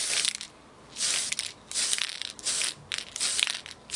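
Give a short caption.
Tamiya aerosol spray paint can.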